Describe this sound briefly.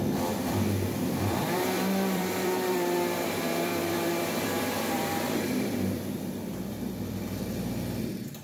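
Chinese 52cc two-stroke chainsaw engine running at high revs while its high-speed (H) carburettor screw is adjusted with a screwdriver.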